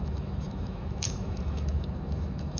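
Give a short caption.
Light clicks and taps of a metal piercing valve being handled and set against a copper refrigerator line.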